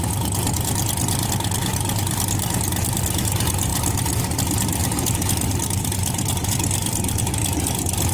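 Drag car's engine idling steadily, an even rumble with no revving.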